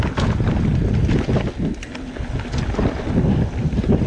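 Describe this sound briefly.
Wind buffeting the microphone over the rumble of a mountain bike riding a dirt trail, with frequent short rattles and knocks from the bike over bumps.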